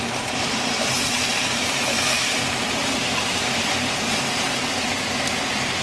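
Okra sizzling in oil and soy sauce in a hot wok while being stir-fried with chopsticks: a steady hiss over a low, even hum.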